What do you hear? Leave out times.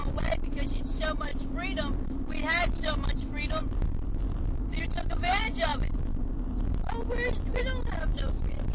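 A car's steady road and engine drone heard from inside the cabin while driving, a constant low hum with a voice talking on and off over it.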